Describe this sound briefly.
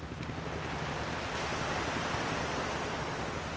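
Sea surf breaking on a beach.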